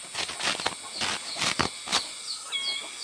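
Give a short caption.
A woven plastic sack rustling, crinkling and flapping as it is shaken out and emptied onto a pile of fine, dusty material.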